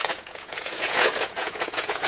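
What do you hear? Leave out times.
Packaging crinkling and rustling as a small advent calendar item is handled and unwrapped.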